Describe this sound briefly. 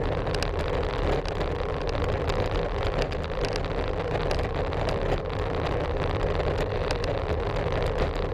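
Steady rushing noise of a bicycle being ridden: wind on the camera's microphone and tyres rolling on the trail, with scattered small clicks and rattles.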